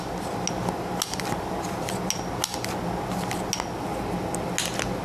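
Slide of an Atlas Gunworks Athena 2011 pistol being worked back and forth by hand, giving a series of about nine sharp metallic clicks at uneven intervals, over a steady low hum.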